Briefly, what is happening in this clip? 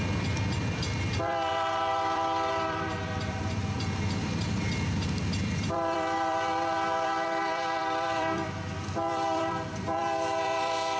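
Grade-crossing bell ringing steadily over the low rumble of an approaching Union Pacific diesel freight locomotive.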